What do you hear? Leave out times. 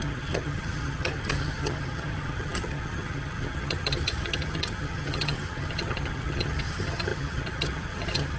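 Scattered small clicks, taps and scrapes of a screwdriver and screws as screws are driven into the plastic case of a portable suction aspirator, over a steady low hum.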